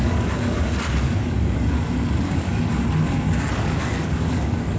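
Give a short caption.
Freight train wagons rolling past close by behind an E652 electric locomotive.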